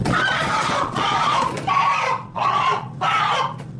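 Barred Rock rooster squawking in alarm as it is caught and held upside down by its legs: a run of loud, harsh squawks, about four or five in a row, starting just after the beginning.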